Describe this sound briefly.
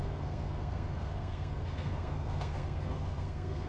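Suburban electric train running steadily, heard from inside the carriage: a constant low rumble with faint scattered clicks from the rails.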